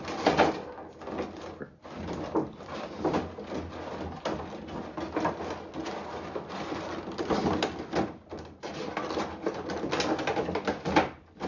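A thin clear plastic protector box and a plastic mold tray crinkling, crackling and scraping, with many quick irregular clicks, as a figure in the mold is forced into the flimsy protector.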